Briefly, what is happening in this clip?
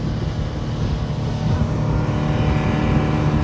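Speedboat outboard motor running at speed, a steady engine hum over the rush of spray and churning wake.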